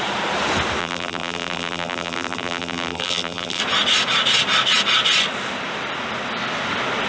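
Metal-on-metal scraping of a hand scraper with a carbide insert worked over the hardened cast-iron face of a steam engine's slide valve, with a run of quick strokes, about four or five a second, about halfway through.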